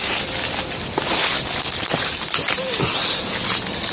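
Footsteps and brushing through leafy undergrowth on rocky woodland ground: irregular rustles and crunches with a few sharp clicks.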